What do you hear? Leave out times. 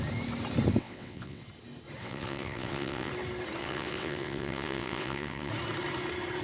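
Radio-controlled Komatsu model bulldozer running, its drive motors and gearing giving a steady mechanical hum that wavers in pitch as the tracks push into a dirt pile.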